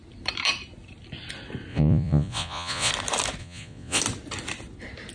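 Handling sounds at a table: a solid knock about one and a half seconds in, then crinkling of a paper sandwich wrapper, with a few lighter clicks.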